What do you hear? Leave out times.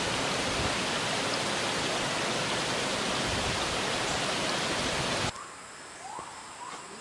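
Shallow forest stream running over rocks, a steady loud rush of water.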